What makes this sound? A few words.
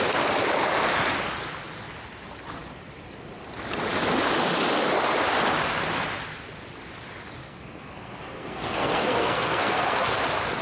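waves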